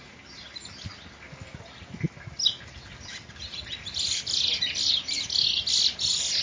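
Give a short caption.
Curió (chestnut-bellied seed finch) singing from its cage.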